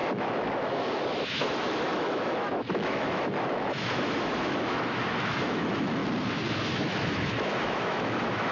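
Steady loud rush of water from the stunt's exploding water tanks pouring down over the burning set, with a few short sharp cracks in the first few seconds.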